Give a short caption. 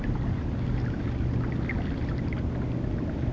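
A boat's engine running steadily with a low, even hum, over a wash of water noise.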